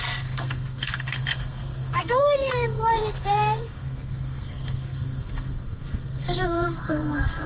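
Rural outdoor ambience: a steady drone of insects over a low steady hum. A few short pitched calls come about two and a half seconds in and again near the end.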